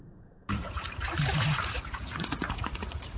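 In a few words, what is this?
water splashing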